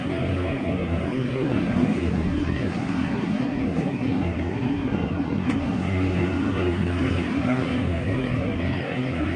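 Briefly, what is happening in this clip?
Several quarter midget race cars' small single-cylinder engines running at racing speed. The buzz is steady and loud, its pitch rising and falling as the cars lap and pass close by.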